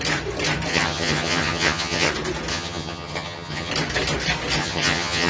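Coin pusher arcade machine: coins dropping through the peg board and clinking onto the shelves of coins in a quick, irregular clatter. Under it runs a steady low hum from the machine.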